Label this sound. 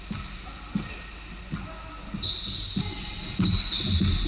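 basketball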